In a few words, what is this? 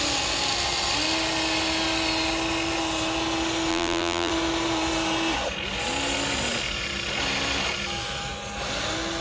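toy motor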